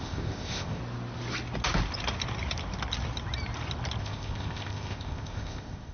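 A door bangs shut once, loud and sharp, about two seconds in, over steady background noise and a low hum; the noise drops off near the end.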